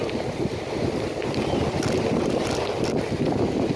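Wind buffeting a bicycle-mounted camera's microphone as the bike rolls over beach sand: a steady low rumble with a few faint clicks.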